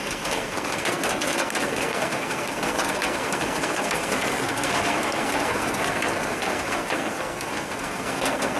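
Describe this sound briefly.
Heavy rain mixed with hail falling on a paved road: a steady downpour hiss, peppered with many sharp ticks of hailstones and drops striking.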